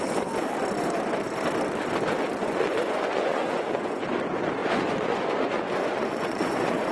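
Off-road 4x4's engine running steadily at low revs as the vehicle crawls through a deep rut.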